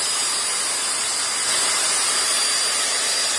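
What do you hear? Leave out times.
Electric drill spinning a buffing pad, polishing a headlight lens.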